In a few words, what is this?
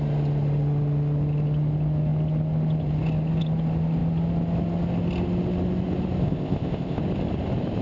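race car engine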